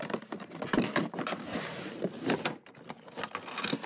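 Crinkling, rustling and knocking of a cardboard Funko Pop box and its clear plastic protector sleeve being handled and opened one-handed, with a run of quick clicks and bumps and a brief crinkly rustle about two seconds in.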